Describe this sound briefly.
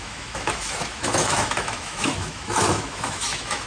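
Small pieces of scrap metal handled and tossed into sorting bins by hand: a string of short, irregular clinks and knocks.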